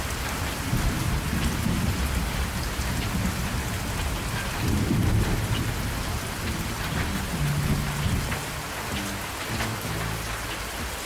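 Steady rain-like hiss with swelling low rumbles. About seven seconds in, a low steady drone comes in and sounds on and off.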